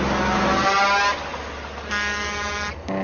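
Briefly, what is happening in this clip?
Semi trucks going by: loud diesel engine and road noise.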